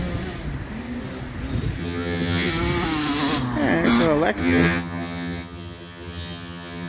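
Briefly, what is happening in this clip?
65cc two-stroke youth motocross bikes revving up and down as they ride a dirt track.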